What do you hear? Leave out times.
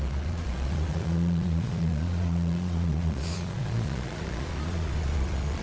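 Ferrari 458 Spider's V8 running steadily at low speed as it pulls away.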